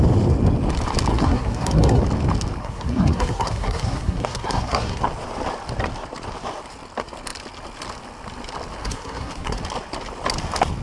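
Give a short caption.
Mountain bike descending a dirt trail at speed: tyres rolling over dirt and roots, the bike rattling and clicking over bumps, with wind rushing over the microphone.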